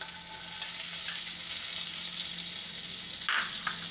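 Butter sizzling and crackling as it melts in a hot non-stick frying pan. A single sharp click about three and a half seconds in stands out above the sizzle.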